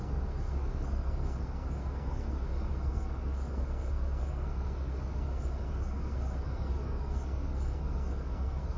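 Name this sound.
insect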